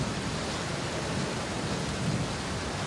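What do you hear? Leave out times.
Steady rain falling through a thunderstorm, with low thunder rumbles.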